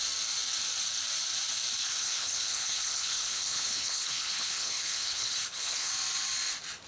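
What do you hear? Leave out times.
LEGO Mindstorms NXT servo motors whining steadily as they drive the robot arm's gear train.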